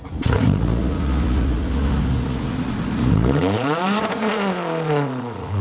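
Scion tC's four-cylinder engine running at idle from the exhaust, revved once about halfway through, its pitch climbing and then falling back to idle.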